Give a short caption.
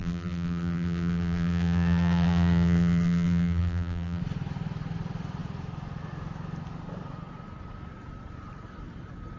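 Small motorboat's engine passing close below.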